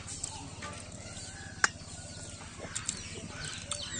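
Small birds chirping and a chicken clucking now and then, with one sharp click about one and a half seconds in.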